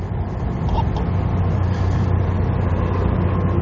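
Steady low hum of an engine running, growing a little louder over the first second or two.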